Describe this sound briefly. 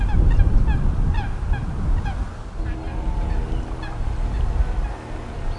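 Geese and other waterfowl calling: a busy run of short honks and calls over a low rumble.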